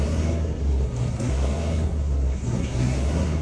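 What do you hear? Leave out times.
Sixth-generation Chevrolet Camaro V8 with a Texas Speed heads-and-cam package idling loud and steady just after a cold start.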